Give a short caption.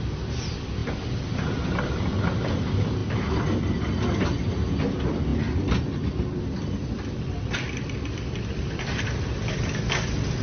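Diesel-hauled passenger train rolling slowly past at very close range.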